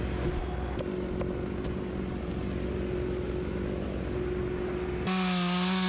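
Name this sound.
chainsaw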